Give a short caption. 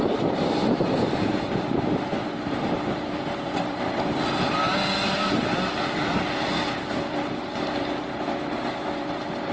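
Engines of heavy tree-removal machinery (mobile crane, excavator and wood chipper) running as a steady drone.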